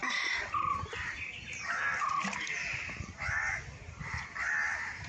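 Crows cawing, a string of short calls coming about every half second.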